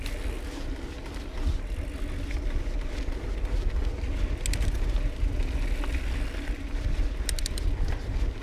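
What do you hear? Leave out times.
Mountain bike rolling along a dry dirt trail: a steady rumble of tyres and wind on the mic, with a few brief clicks and rattles from the bike.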